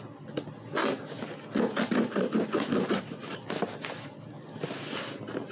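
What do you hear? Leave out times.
Cardboard shipping box being opened and the packaging inside handled: irregular clusters of rustling and scraping noises with short pauses between them.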